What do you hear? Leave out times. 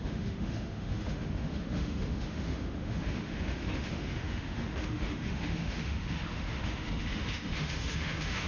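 Long goods train of covered box wagons rolling past close by: a steady rumble of steel wheels on rail with the clickety-clack of wheels over rail joints.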